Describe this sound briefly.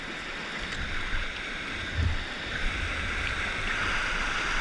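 Whitewater rapids rushing around a kayak, with paddle strokes splashing into the river.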